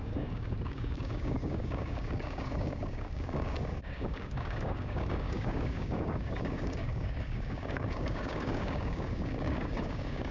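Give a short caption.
Wind buffeting the microphone over the knobby tyres of a full-suspension Giant Reign mountain bike rolling fast on loose, rocky dirt, with frequent knocks and rattles from the bike over the bumps.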